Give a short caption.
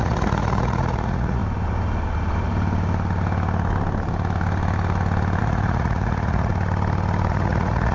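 Harley-Davidson Sportster Forty-Eight's air-cooled 1200 cc V-twin running steadily while the bike is ridden at an even cruising speed.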